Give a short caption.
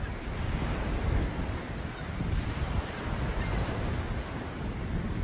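Ocean surf breaking and washing in, a steady rushing wash, with wind buffeting the microphone.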